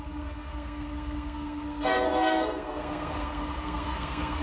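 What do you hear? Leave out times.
A CSX freight train's locomotive air horn sounds one long, held chord as the train approaches and passes.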